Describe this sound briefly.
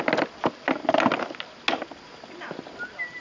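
River stones clacking against each other as they are set by hand into a stone edging.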